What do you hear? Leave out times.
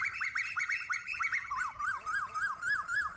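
Asian koel calling.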